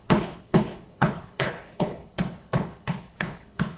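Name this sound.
pounding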